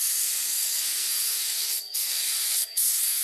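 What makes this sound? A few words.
spray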